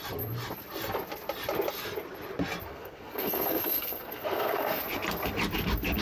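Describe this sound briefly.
Large kitchen knife cutting and scraping through catfish on a wet wooden cutting board.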